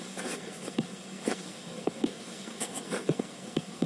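A stylus on a pen tablet, tapping and scratching as handwriting starts, with half a dozen short, sharp clicks scattered through.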